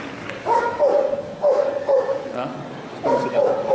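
A dog barking in short calls, about six of them in three pairs, over the hum of a large indoor arena.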